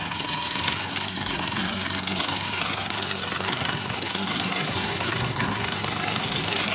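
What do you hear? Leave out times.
Swaraj 855 tractor's three-cylinder diesel engine running steadily under load as it pulls a plough through dry soil.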